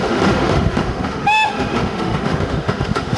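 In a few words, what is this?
steam train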